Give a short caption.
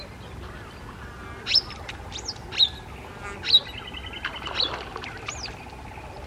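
Birds chirping.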